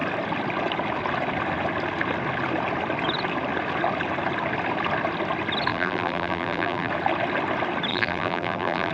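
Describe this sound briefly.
Water trickling steadily over stones, an even splashing rush.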